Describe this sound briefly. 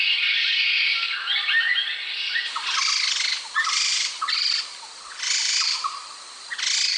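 Laughingthrush of the species called khướu đầu xám (khướu đất) calling: a dense, rapid chattering of short high notes.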